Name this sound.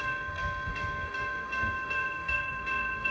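crossing bell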